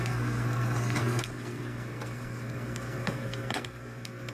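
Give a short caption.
Fingers prying the plastic back cover off an HTC EVO 4G LTE smartphone.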